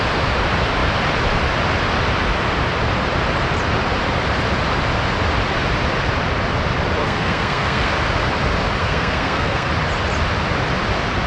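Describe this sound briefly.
Steady rushing noise of a mountain waterfall or cascading creek, even and unbroken.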